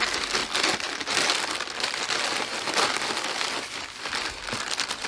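Packaging crinkling steadily as it is handled and unwrapped, with a sharp click at the very start.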